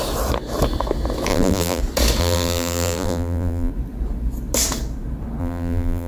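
Handling noise from a camera being moved and set on its stand: three sharp clicks, the last about four and a half seconds in, with softer knocks and rustling between the first two.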